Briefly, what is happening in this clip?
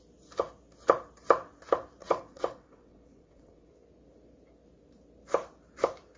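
Chef's knife chopping garlic into thin slivers on a wooden cutting board.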